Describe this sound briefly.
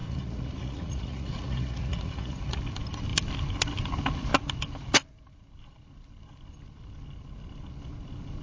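Bicycle ride heard through the action camera's own microphone on the bike: a steady rumble of tyres and frame on a rough, puddled dirt track, with many sharp rattling clicks from bumps.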